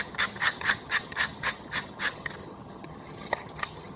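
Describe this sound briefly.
Plastic mesh guard of a Philips GC026/80 fabric shaver being screwed back onto its body by hand.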